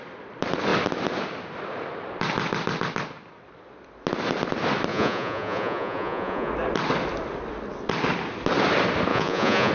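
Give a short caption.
Consumer firework battery ("Copenhagen Gold" cake) firing: rapid runs of sharp shots as tubes launch and burst overhead.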